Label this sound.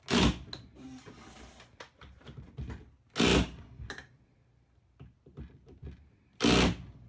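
impact wrench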